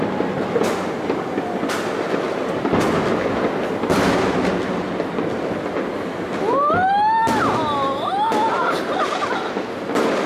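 Fireworks display: shells bursting with sharp bangs about every second or two over a continuous crackle. Near the middle comes a whistle-like tone that glides up and down twice.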